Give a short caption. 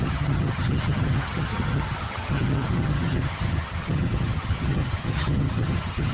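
Fire engines running, heard first as an irregular low rumble. After a cut it becomes a steady loud hiss over a low engine hum.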